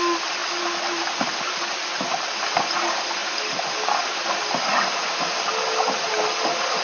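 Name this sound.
rushing water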